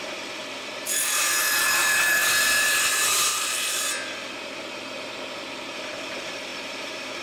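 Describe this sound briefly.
Table saw running steadily, its blade cutting four narrow 3/8-inch wooden strips one after another.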